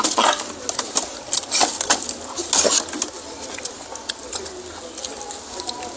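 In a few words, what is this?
clicks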